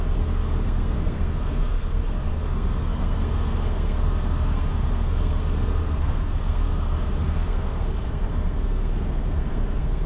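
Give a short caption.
2010 IC FE school bus being driven, its MaxxForce DT inline-six diesel droning steadily under road noise.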